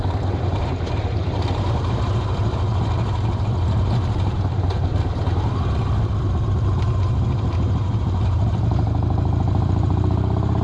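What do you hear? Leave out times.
Harley-Davidson Sportster XL 1200 Custom's air-cooled V-twin engine running steadily.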